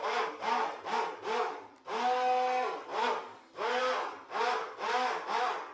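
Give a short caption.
Hand-held stick blender mixing goat-milk soap batter of olive oil and lye in a glass bowl.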